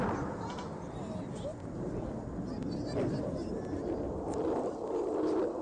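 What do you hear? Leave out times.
An F-16 fighter jet's engine during a display pass.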